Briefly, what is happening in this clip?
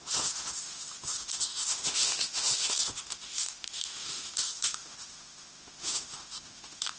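A sheet of A5 copy paper being folded and creased by hand into a paper airplane: irregular rustling and crinkling with sharp crackles as folds are pressed flat, broken by a couple of quieter pauses.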